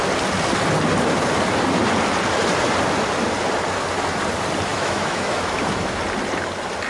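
Sea water washing against shore rocks: a steady rushing wash that swells a little in the first few seconds and then eases off.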